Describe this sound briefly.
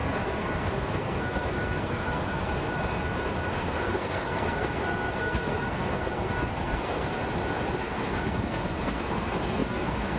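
Freight train of tank cars, boxcars and autoracks rolling past, a steady loud noise of steel wheels on rail.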